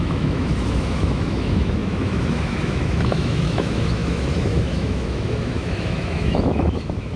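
Busy city street traffic: motor vehicles running past in a steady, loud wash of engine and tyre noise, with wind on the microphone. A few short clicks are heard about three, three and a half and six and a half seconds in.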